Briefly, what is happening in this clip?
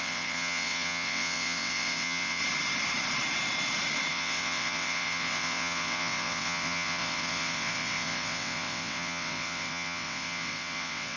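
Pratt & Whitney JT3D turbofans of a Boeing 707 freighter running at taxi power as it passes: a steady high whine over a broad jet roar.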